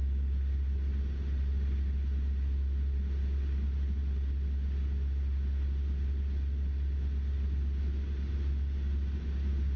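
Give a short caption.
Cessna 152's four-cylinder Lycoming O-235 engine and propeller in flight, heard inside the cabin as a loud, steady low drone.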